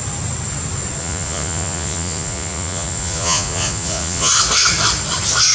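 Long-tailed macaques screaming: a few short, shrill calls in the second half, the last ones the loudest.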